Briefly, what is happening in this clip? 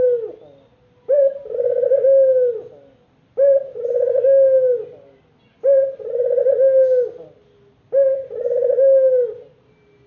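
A caged male puter (collared dove) cooing.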